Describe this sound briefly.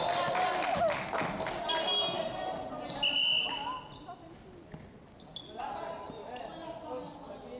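Basketball bouncing on a hardwood gym floor amid loud shouting voices, echoing in a large sports hall.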